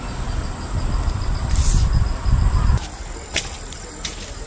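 Wind buffeting the phone's microphone as a low rumble for about three seconds, then cutting off. A faint, rapid insect trill continues with a few sharp clicks.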